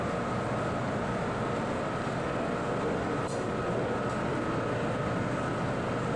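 Bombardier R179 subway train standing at the platform with its doors open: a steady, loud hum and hiss of its running equipment with a constant high whine over it.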